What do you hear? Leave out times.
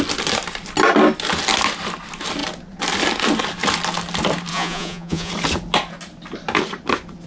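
Plastic packaging crinkling and rustling under the hands as a parcel is unwrapped, in irregular bursts with sharp crackles.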